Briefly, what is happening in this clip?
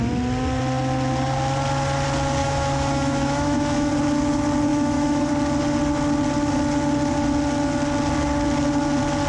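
Onboard sound of an RC plane's Emax 2215 brushless motor spinning a 10x4.5 propeller at steady cruise. It holds a whine of several steady tones.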